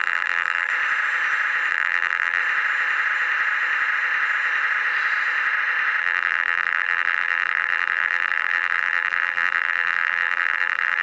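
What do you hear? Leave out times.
A small electric motor on an RC hydraulic model whining steadily at a high, unchanging pitch.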